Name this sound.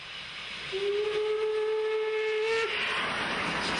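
steam train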